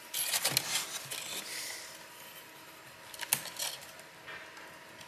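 Plastic laptop screen bezel being pulled and worked loose by hand: faint rubbing and scraping of plastic against the display panel, with a small sharp click about three and a half seconds in.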